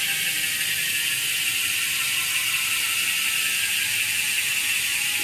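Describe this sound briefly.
A road bike's rear freehub ticking in a fast, steady ratcheting whir as the lifted rear wheel spins freely and coasts. Its pitch sags slightly as the wheel slows.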